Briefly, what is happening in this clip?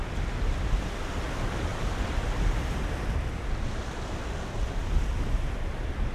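Lake Baikal's waves washing on the shore in a strong wind, with wind buffeting the microphone.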